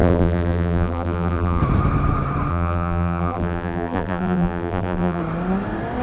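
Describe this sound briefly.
Nissan Silvia S15 drift car with a swapped Toyota 2JZ straight-six and T-78 turbo, revving up and down again and again through a drift, with tyres skidding.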